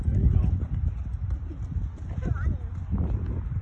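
Horse walking on a dirt arena, its hoofbeats heard as a loose, uneven series of dull steps.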